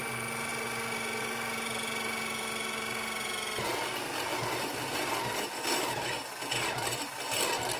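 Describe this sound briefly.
Corded electric drill converted to run on an 18-volt Makita battery, drilling a step (pyramid) bit into thin-walled hollow steel tube. Each run goes from a steady motor whine to a rough grinding as the bit cuts the metal.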